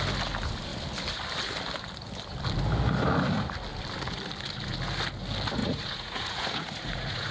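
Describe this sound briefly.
Subaru Forester's flat-four boxer engine running at low speed as the car crawls through muddy water-filled ruts, tyres splashing and sloshing through the puddles.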